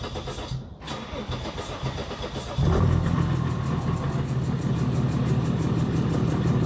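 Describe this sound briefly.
Mercedes E320 CDI's OM648 straight-six turbo diesel being cranked on the starter for a long time after sitting for two months, with two short breaks.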